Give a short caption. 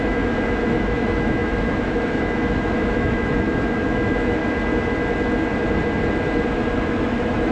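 Crane's diesel engine running steadily at working speed while it lowers a load, with a steady high-pitched whine over the engine noise.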